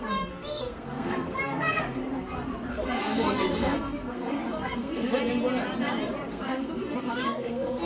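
Many people chattering at once, overlapping voices that are mostly women's, with children's voices among them.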